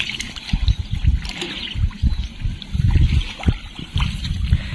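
Wind buffeting the microphone, heard as irregular, loud low rumbling gusts.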